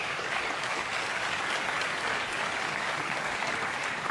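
Arena crowd applauding steadily, just after the bell ending a boxing round.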